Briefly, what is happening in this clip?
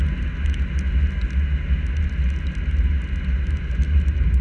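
Car driving on a wet road, heard through a GoPro mounted on the hood: a steady low rumble of road, engine and wind on the camera housing, with scattered faint ticks of raindrops.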